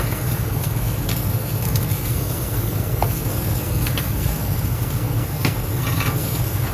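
Skewered meat sizzling over the charcoal of a commercial gas grill, under a steady low rumble, with a few light clicks from the metal tongs and bamboo skewers.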